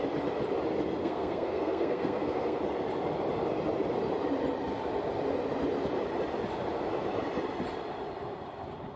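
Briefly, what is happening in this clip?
Indian Railways passenger coaches rolling past at close range, their wheels running on the rails with a steady noise.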